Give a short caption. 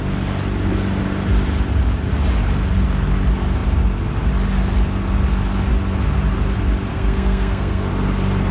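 Motorboat engine running steadily under way, with water rushing and wind buffeting the microphone.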